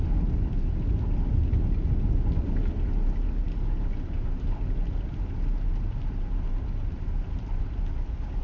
Soundscapes > Nature
Experimental Thunderstorm Recording
An experimental mono recording of a thunderstorm over the city. A combination of a cardioid mic pointing out the window and a geophone attached to the inside wall of the building, resulting in a strange storm sound. Almost metallic. Equipment: Zoom F3 field recorder Sennheiser shotgun mic LOM Geofon mic